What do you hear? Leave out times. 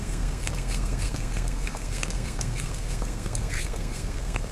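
A cat licking jelly out of a small plastic cup: a quick, irregular run of small wet tongue clicks and smacks.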